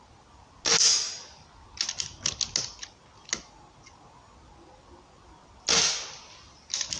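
Hatsan Galatian .22 pre-charged air rifle fired twice, about five seconds apart, each a sharp crack with a short tail. Each shot is followed within a second or so by a quick run of clicks.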